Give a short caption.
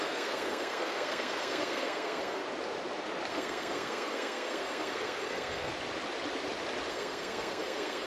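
A small creek running steadily, an even, continuous rush of water.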